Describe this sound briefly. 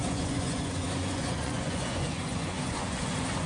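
Classic American muscle cars' V8 engines idling and running low through their exhausts as the cars creep past one after another.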